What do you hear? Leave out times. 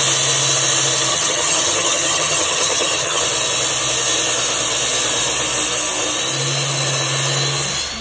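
Electric wet tile saw cutting concrete pavers.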